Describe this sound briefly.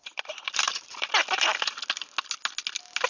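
Fingers and nails picking and scratching at the stubborn seal of a cardboard box, with irregular crackly clicks and scrapes of card and tape.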